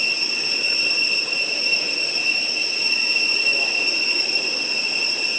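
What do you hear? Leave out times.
A chorus of insects droning steadily at a high pitch, with a fainter murmur of background noise beneath it.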